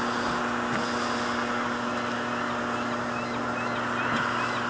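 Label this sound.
electrical hum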